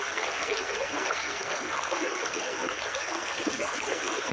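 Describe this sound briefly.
Shallow river running over a low rock riffle, a steady rush and burble of water.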